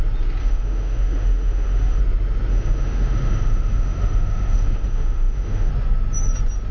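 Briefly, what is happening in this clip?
Truck engine running steadily, heard from inside the cab while driving: a deep constant rumble with a faint steady whine above it.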